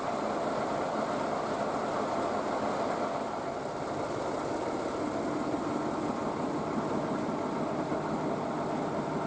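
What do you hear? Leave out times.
2М62У diesel locomotive's 14D40 two-stroke V12 diesel engine running steadily in its engine room, with a constant mechanical drone.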